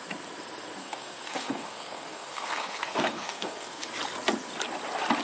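Rowing an aluminum rowboat: oar strokes splashing softly, with light knocks of the oar in its oarlock about once a second.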